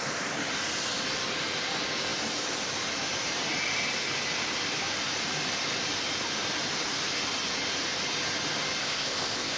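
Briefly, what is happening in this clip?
Point-to-point CNC drilling and milling machine working a wooden panel: a steady, loud hiss of the spindle and dust extraction as the head travels along the board.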